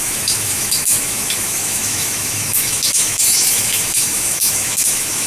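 Mustard seeds and urad dal sizzling in hot oil in a kadai, with sharp spluttering pops that come sparsely at first and more often from about halfway through as the mustard seeds start to burst.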